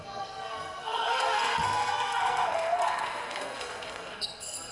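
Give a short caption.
Indoor basketball game in a large echoing hall: a basketball bouncing on the hardwood court, with players shouting to each other.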